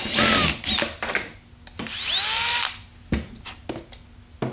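Cordless drill boring a 5/32-inch hole through a wooden stock in two short runs, the motor whining up and winding down each time, drilling from both sides so the wood does not blow out. A few light knocks follow near the end.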